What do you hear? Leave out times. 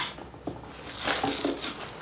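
Scissors snipping through thin cardboard and paper, with packaging crinkling and rustling between the cuts: a run of irregular sharp snips and crackles.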